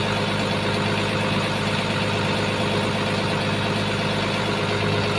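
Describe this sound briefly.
Boat engine running steadily, an even drone with a low hum that holds at one pitch throughout.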